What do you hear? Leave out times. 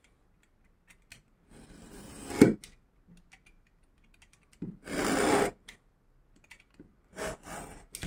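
Leatherworking bench sounds: scattered light taps and clicks of a pointed marking tool working through a paper pattern on leather, and rustling of the paper and tape as the template is lifted off.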